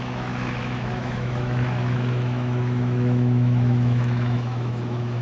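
Propeller airplane's piston engine running with a steady drone, growing louder to a peak about two thirds of the way through, then easing slightly.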